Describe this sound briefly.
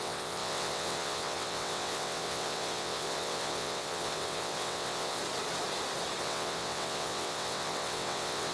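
The Thusfall waterfall on the Eger running at full flow after being opened, a heavy muddy torrent pouring down a rocky cascade in a steady, unbroken rush of water.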